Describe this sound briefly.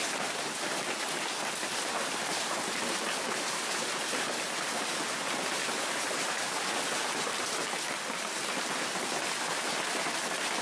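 Hailstorm: hail and rain falling steadily in a dense, even patter on the ground, plants and surfaces all around.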